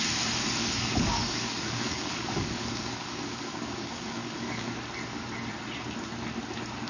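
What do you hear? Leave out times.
Battered nan pakora (bread in gram-flour batter) going into hot oil in a frying pan.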